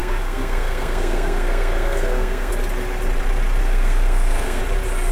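Kioti RX7320 tractor's diesel engine running steadily, heard from inside the tractor cab.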